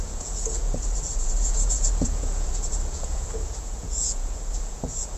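Marker pen writing on a whiteboard: faint, short scratchy strokes and squeaks as words are written and underlined.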